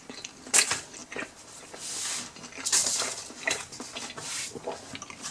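Crinkling and rustling of a folded paper menu being picked up and opened, with soft mouth sounds of chewing pizza and a sharp click about half a second in.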